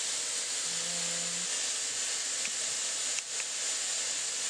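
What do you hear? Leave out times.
Dyson Airwrap running with its long curling barrel wrapping a section of hair.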